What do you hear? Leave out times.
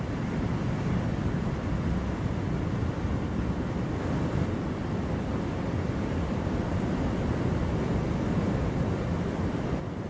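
Heavy surf breaking on a rocky shore.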